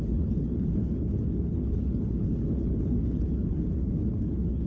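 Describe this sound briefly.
Steady low rumble inside the cabin of a Boeing 737 rolling on the runway: its jet engines running, with the wheels rolling on the pavement.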